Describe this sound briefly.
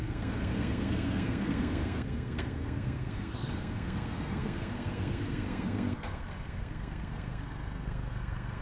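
Cleaver chopping roast pork on a round wooden chopping block.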